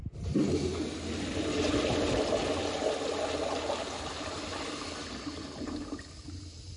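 1930s Standard Monaco vented side-spud toilet flushing hard: a few brief knocks, then a sudden rush of water about half a second in, loudest over the next few seconds and slowly dying down.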